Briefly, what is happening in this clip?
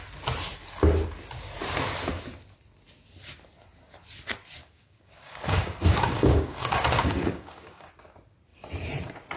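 Plastic knocks, clicks and rustling as the parts of a Kiwi 4105 canister vacuum cleaner are handled and fitted together: floor brush, extension tube and hose.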